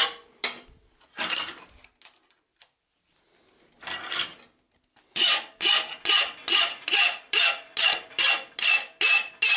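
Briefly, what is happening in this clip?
Hand file cutting forged steel clamped in a bench vise.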